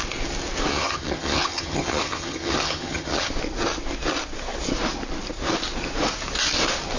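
Shaved ice crunching as it is bitten and chewed, close to the microphone: a fast, irregular run of crisp crackles several times a second.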